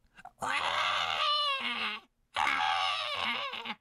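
Two long, loud screams in the manner of a bawling baby, each well over a second long, the pitch wavering in the first.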